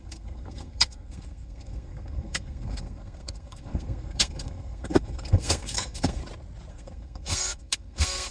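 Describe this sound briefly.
Sheet-metal chassis panels of a dismantled CD burner tower being handled and pulled apart.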